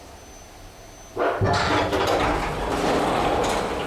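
Lift car's automatic sliding doors opening at a landing, starting suddenly about one and a half seconds in and running with a loud, rattling sweep for close to three seconds.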